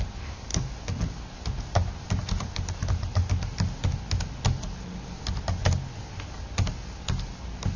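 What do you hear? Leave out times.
Typing on a computer keyboard: a quick, irregular run of key clicks that goes on without a break.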